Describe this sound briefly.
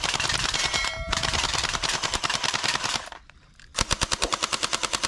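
Toy rifles firing full-auto in five long bursts of rapid shots, with short pauses between the bursts.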